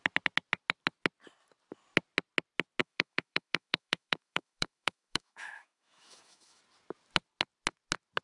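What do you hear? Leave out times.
A wooden peg being driven into a wooden bench frame with a wooden mallet: sharp wood-on-wood knocks. A quick run of light taps comes first.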